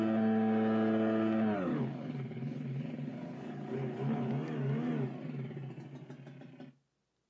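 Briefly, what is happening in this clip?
Universal e-bike sound generation module playing a simulated motorcycle engine through its small speaker, driven by a throttle pedal.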